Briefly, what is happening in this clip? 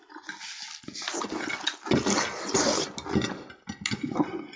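People chewing and biting roast pork eaten by hand, heard close to the microphone: irregular wet mouth sounds with small crunches, coming in quick uneven bursts.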